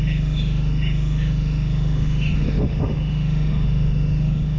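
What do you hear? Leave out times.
An engine runs steadily, giving a continuous low drone, with a few faint knocks and brief high chirps over it.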